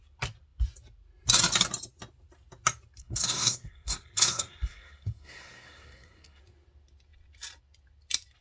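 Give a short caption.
Metal binder clips clattering onto a cutting mat.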